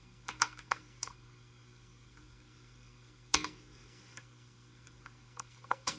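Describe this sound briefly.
Keys of a Sharp EL-2901PIII desktop printing calculator being pressed, irregular clicks singly and in quick runs as numbers are entered.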